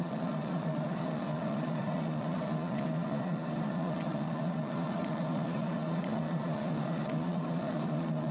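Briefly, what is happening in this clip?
Atlas Copco ZT 22 two-stage oil-free rotary tooth air compressor running loaded: a steady hum with a low and a mid tone held constant.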